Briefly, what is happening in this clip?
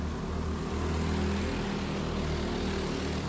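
Racing go-karts with small single-cylinder four-stroke engines running flat out around a dirt oval.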